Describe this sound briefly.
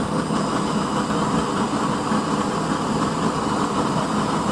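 Lit burners of a double-burner oil stove burning with a steady rushing noise that holds even throughout.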